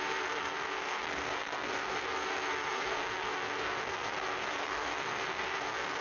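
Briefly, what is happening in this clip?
Steady drone of a radio-controlled model airplane's motor and propeller in cruising flight, holding an even pitch over a hiss of rushing air, heard from on board the plane.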